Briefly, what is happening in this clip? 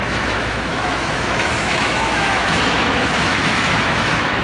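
Gym crowd noise at a basketball game.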